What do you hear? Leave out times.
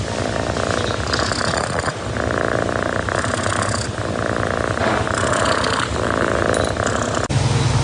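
Calico cat purring steadily, held close against the body.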